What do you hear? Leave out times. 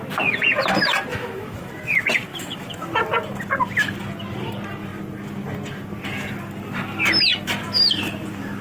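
Chickens clucking and giving short, high squawks in scattered bursts of a few calls at a time.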